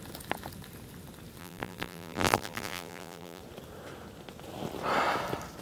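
Wood campfire crackling with scattered pops and snaps, a loud cluster of snaps about halfway through. A brief rush of noise comes near the end.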